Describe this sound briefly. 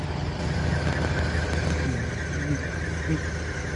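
An engine running steadily at an even speed, a constant low hum.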